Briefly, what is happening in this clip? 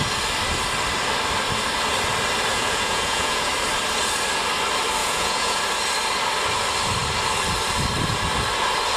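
Steady, loud hiss of steam escaping from two standing steam locomotives, No. 1264 and Lord of the Isles, holding an even level throughout, with a few brief low rumbles.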